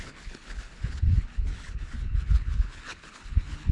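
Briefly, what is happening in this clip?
Handling noise from cleaning a motorcycle's rear brake fluid reservoir by hand: scratchy rubbing and small clicks.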